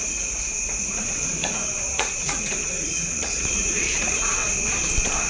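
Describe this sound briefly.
Steady insect chorus, crickets trilling continuously at two high pitches.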